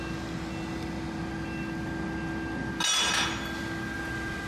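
Steady machinery hum on a work site, with a sudden loud, sharp ringing sound about three seconds in, struck twice in quick succession and dying away within half a second.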